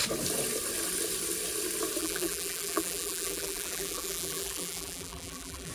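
Mixer tap running steadily into a small ceramic basin and draining down its waste, a first flow test of the newly connected sink waste. The flow eases a little near the end.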